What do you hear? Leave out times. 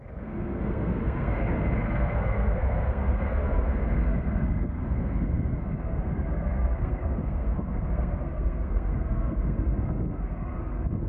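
Boeing 767-300 jet engines at takeoff thrust on the takeoff roll: a loud, steady rush with a faint high whine.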